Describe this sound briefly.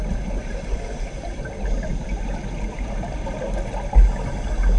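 Underwater scuba breathing.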